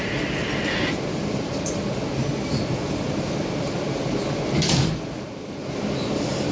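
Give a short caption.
Inside an R160B Siemens subway car as the doors shut and the train moves off.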